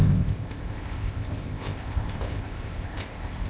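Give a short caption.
Pedicab tricycle and its towed trailer cart rattling and clunking over cracked concrete as it is pedalled off.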